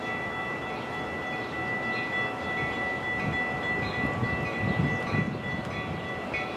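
Railroad grade-crossing bells ringing steadily for an approaching train, struck about twice a second over a sustained ringing tone. A low rumble swells briefly around the middle.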